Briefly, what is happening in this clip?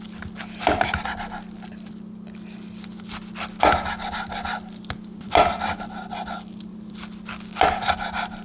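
Chef's knife slicing through a seaweed-wrapped gimbap roll on a wooden cutting board.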